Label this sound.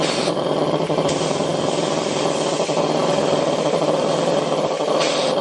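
air compressor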